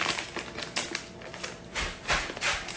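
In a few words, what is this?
plastic bag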